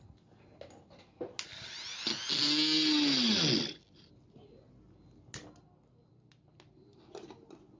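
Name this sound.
hand tools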